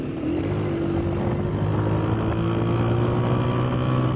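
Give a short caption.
Engine of the vehicle carrying the camera, running under way, with wind rushing over the microphone.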